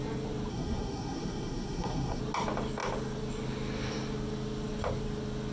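Trapped air burping up out of a motorcycle fuel tank filled with Metal Rescue rust remover: a few short gloops, the loudest about two and a half seconds in and another near the end. These are pockets of air escaping from the top of the tank, a sign that it is not yet completely full. A steady low hum runs underneath.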